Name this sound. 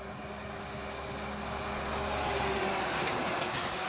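semi-truck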